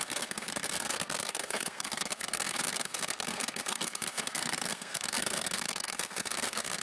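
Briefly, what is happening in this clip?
A Buzz Saw fountain firework spraying sparks with a steady pitched buzz over a hiss.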